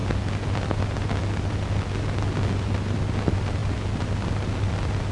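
Steady hiss of an old film soundtrack, with a low steady hum under it and a few faint clicks.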